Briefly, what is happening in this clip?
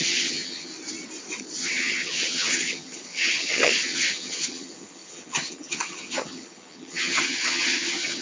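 A cat playing on a blue sheet unrolled from a roll, rustling and crinkling it, with scrapes and light ticks of claws. The noise comes in irregular bursts.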